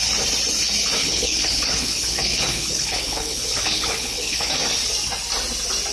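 Child-resistant cap assembly and wadding machine running, with a steady high hiss and irregular clicks and clacks from its rotary turret tooling.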